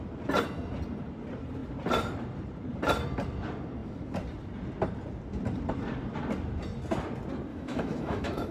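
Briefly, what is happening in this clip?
Freight train of loaded container wagons rolling slowly past.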